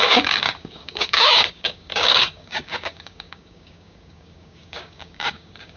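Inflated latex twisting balloon rubbing and squeaking against the hands as it is twisted and handled, in short scratchy bursts with a quiet pause about halfway through.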